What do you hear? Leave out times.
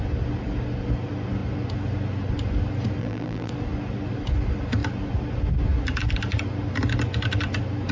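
Typing on a backlit mechanical keyboard: quick runs of key clicks, three longer bursts, with pauses and scattered single keystrokes between.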